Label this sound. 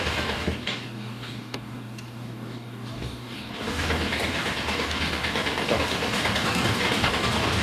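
power drill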